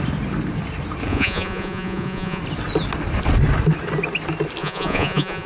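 European goldfinches husking black sunflower seeds in a feeder dish: small clicks and rustling of seeds, with a few short high chirps. About three and a half seconds in comes a loud, low flutter of wings as a European greenfinch flies in and lands on the perch.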